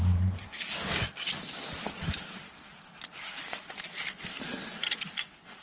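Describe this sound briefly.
Bench belt sander running while a tool-steel knife blade blank is held against the belt.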